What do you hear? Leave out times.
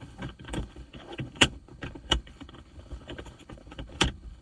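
Plastic lens cover of a Toyota Corolla's overhead map light being pressed back into the roof console: a string of scattered clicks and taps.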